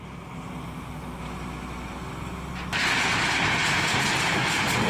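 Excavator's diesel engine running steadily under load. About three seconds in, a loud harsh rushing, clattering noise sets in suddenly and continues.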